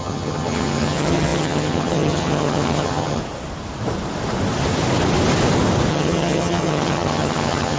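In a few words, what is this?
ocean waves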